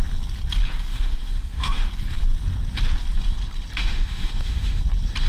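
Cross-country skis gliding on snow with a double-pole plant about once a second, each a short sharp scrape or click, over a steady low wind rumble on a chest-mounted action camera.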